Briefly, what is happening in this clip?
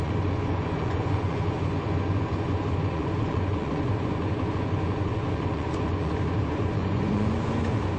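Cummins ISL9 diesel engine of a 2010 NABI 40-foot transit bus running steadily, heard from inside the rear of the cabin.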